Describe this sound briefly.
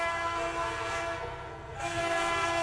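Train horn sounding in long held blasts.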